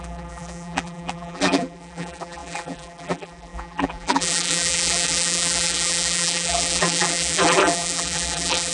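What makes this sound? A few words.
frying pan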